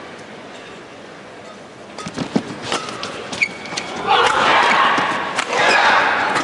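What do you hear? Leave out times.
Badminton rally in an indoor arena.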